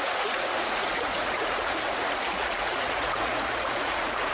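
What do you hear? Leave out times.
Fast, muddy river water rushing and splashing over rocks: a steady, unbroken rush.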